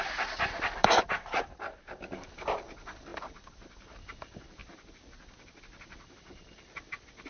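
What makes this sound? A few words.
dog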